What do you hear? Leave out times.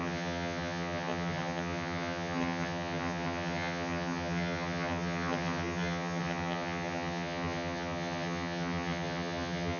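Floodwater of a swollen creek rushing and churning through the openings under a concrete bridge: a loud, steady rush of water.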